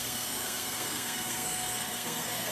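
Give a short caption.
Corded electric hair clipper running steadily, cutting hair clipper-over-comb as it is drawn along a comb. The hum is even throughout, with a faint steady high tone over it.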